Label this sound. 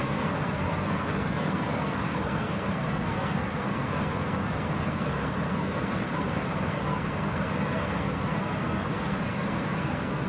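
freight train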